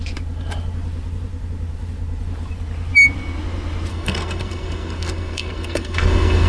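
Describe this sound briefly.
Lug nuts being worked off a side-by-side's wheel with a ratchet and breaker bar.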